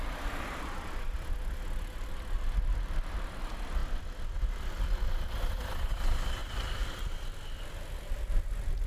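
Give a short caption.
Road traffic on a two-lane street.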